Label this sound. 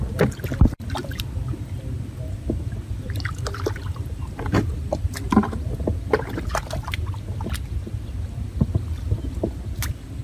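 footsteps in mud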